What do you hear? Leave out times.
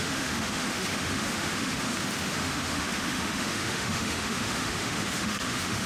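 Scraping of a thin stick worked by hand, in short repeated strokes.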